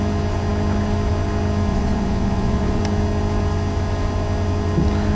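Steady electrical mains hum with background hiss on the recording, and a faint click about three seconds in.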